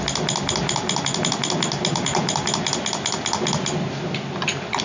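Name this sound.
computer mouse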